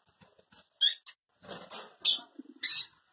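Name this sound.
lovebird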